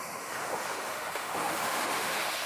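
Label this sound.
ocean waves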